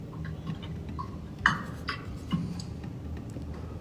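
A handful of faint, irregularly spaced clicks and taps from working a computer, the loudest a little under two seconds in.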